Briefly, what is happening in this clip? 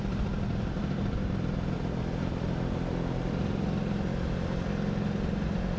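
Vespa scooter engine running steadily.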